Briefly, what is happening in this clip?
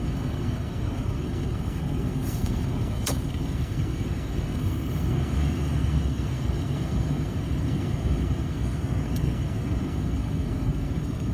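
Steady low rumble of a vehicle running, heard from inside its cab.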